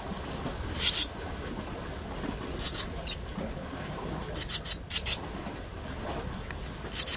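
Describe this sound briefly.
Swallows chirping at the nest.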